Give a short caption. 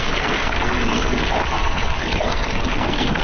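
Water running and splashing steadily.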